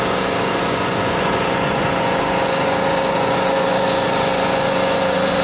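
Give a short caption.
A small engine running steadily with a constant hum.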